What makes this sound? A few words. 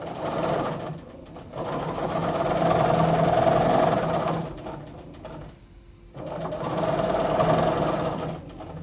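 sewing machine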